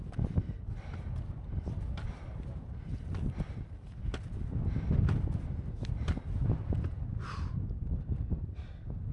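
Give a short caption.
Skis on climbing skins sliding and stepping uphill on snow, stride after stride, with a low rumble of wind on the microphone.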